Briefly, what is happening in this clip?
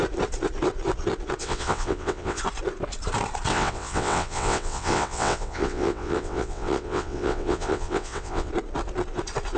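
Close-miked biting and chewing of a brittle bitter-buckwheat crisp cake: a dense, unbroken run of crunching and crackling.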